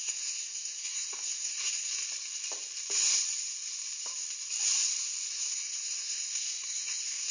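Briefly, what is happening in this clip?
Diced chayote sizzling in hot ghee in a metal pan.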